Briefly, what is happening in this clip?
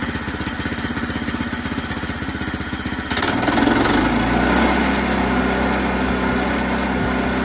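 Woodland Mills HM122 sawmill's 7 hp Kohler single-cylinder engine running.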